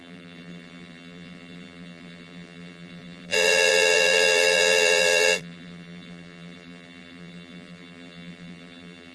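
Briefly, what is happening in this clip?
Mobile phone ringing with a trilling telephone-bell ringtone.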